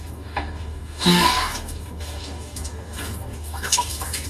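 Soft wet handling noises and light drips as blanched, water-soaked cabbage leaves are peeled apart over a bowl. A short vocal sound comes about a second in.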